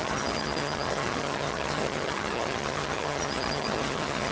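Steady rushing of a fast, swollen, muddy river in flood. A brief high trill sounds twice, near the start and again about three and a half seconds in.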